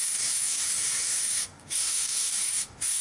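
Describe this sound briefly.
Aerosol cleaner spraying in five hissing bursts with short pauses between, washing old oil and grime off greasy tractor parts. The first burst is the longest.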